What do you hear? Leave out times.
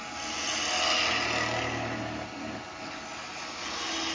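Wood lathe spinning an alder blank while a turning tool hollows out its inside, cutting in long passes that swell and ease off, with a few brief breaks between passes.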